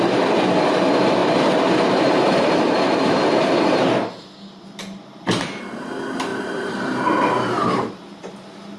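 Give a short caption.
DeLonghi Magnifica ESAM 3000.B bean-to-cup espresso machine: a click as its button is pressed.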